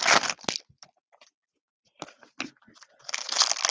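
Foil trading-card pack wrapper crinkling and being torn open by hand, in two spells of crackling: one at the start, then again from about three seconds in, with a quiet gap between.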